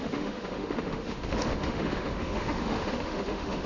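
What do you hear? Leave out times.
Mountain bike riding down a steep, rough trail.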